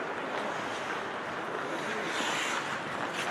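Ice hockey play on the rink: a steady wash of skate blades scraping the ice, with a few sharp stick or puck knocks near the end.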